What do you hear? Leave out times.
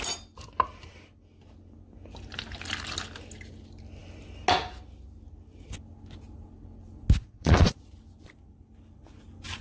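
Kitchen handling sounds of a metal spoon in a paper cup of snow.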